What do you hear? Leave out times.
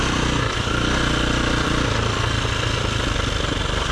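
Enduro dirt bike engine running under varying throttle.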